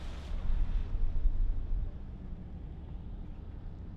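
A car driving, with low, rumbling wind buffeting on the microphone and road noise. A hiss cuts off about half a second in, and the buffeting is strongest over the next second or so.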